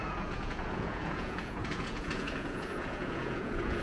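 A passing train running steadily, with a falling whine that fades out about half a second in.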